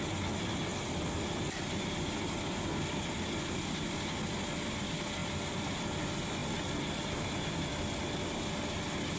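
Biomass sawdust burner firing at full flame, a loud, steady roar from its flame jet and combustion air, with a faint steady hum underneath.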